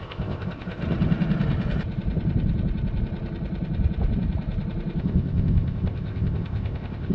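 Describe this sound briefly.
Small boat outboard motor running steadily at low speed, a continuous low hum with a fast mechanical flutter.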